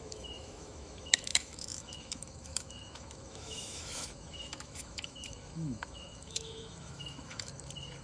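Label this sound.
insect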